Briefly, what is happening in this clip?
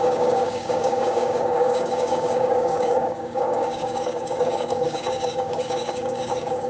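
Cold tap water running from a kitchen faucet onto an unglazed clay pot as it is rinsed and scrubbed by hand: a steady rush of water on clay, with several brief dips in the sound.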